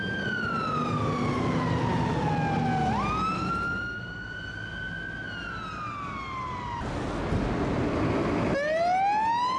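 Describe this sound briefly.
UK fire engine sirens.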